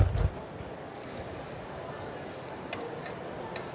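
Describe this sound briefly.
Butter melting and sizzling in a hot stainless steel sauté pan, a steady frying hiss, stirred with tongs.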